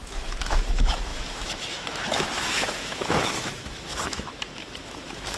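Footsteps and the rustle of clothing and gear, then a loaded hunting backpack dropped onto the ground about three seconds in, followed by a few lighter knocks.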